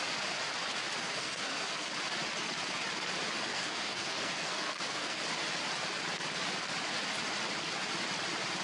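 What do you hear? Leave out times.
Steady rain falling, with scattered sharp ticks of single drops.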